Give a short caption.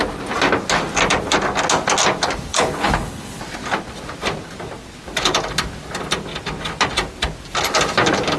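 Light metallic clinks and clicks from a short steel chain and its bolt hardware: the chain is hung on the toolbox's long mounting bolt and a nut and washer are run on and tightened. The clicks come irregularly throughout.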